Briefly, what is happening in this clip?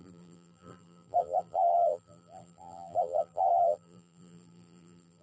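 Spotted dove cooing.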